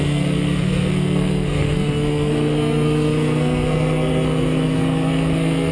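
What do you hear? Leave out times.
Porsche 924R race car's engine pulling hard, heard from inside its cabin.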